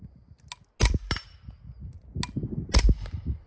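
Suppressed 9mm carbine, a .45 suppressor fitted, firing single shots: two close together about a second in and another at about three seconds, with light metallic clicks between.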